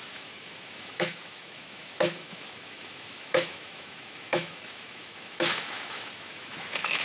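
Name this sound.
wood chopping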